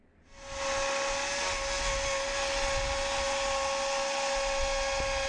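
Chainsaw running at a steady high speed, a constant whine over a rushing noise, fading in over the first second.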